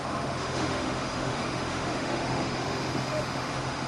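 Diesel engine of a mobile crane running steadily under load as it lifts, a continuous even hum.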